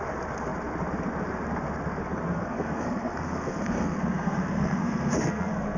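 Small outboard motor on the fishing boat running steadily at low revs, growing a little louder over the last few seconds. A single sharp knock comes near the end.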